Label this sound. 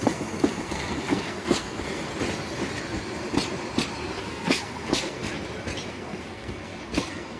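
train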